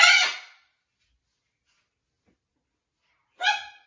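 Two short harsh macaw calls: a louder, longer squawk right at the start and a briefer call with a clearer pitch near the end, with quiet between.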